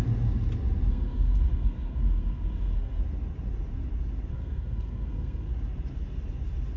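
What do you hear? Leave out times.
Car cabin road noise.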